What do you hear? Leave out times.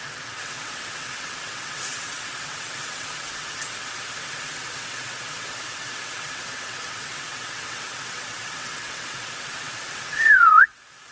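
Steady, even hiss of outdoor background noise.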